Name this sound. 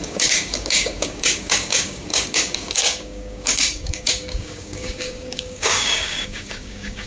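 clicks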